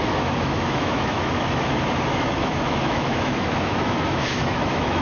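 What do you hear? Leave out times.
Diesel engines of parked semi trucks idling: a steady, loud low rumble.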